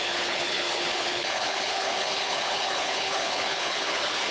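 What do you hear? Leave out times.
Handheld electric mixer running at speed, its beaters whipping egg whites in a glass bowl.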